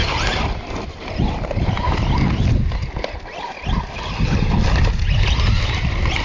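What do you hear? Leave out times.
Arrma Senton 3S brushless electric RC short-course truck driving hard on sand, its motor and spinning tyres rising and falling in loudness with the throttle, over a heavy low rumble.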